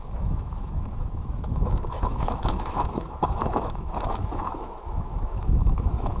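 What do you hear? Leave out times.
Enduro mountain bike riding down a rough dirt trail.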